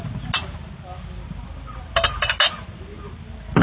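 Small glass bottles clinking and knocking as they are handled and set down on a table: one click, then a quick run of about four, then one more near the end.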